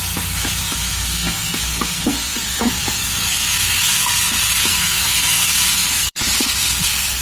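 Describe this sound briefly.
Chopped ripe banana pieces sizzling as they fry in hot ghee in a pan, stirred with a wooden spatula that knocks lightly against the pan now and then.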